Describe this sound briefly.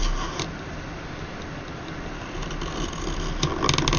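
A knife blade shaving wood off a pencil by hand.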